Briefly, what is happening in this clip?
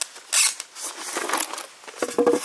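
Rustling and clattering of objects being handled and moved about.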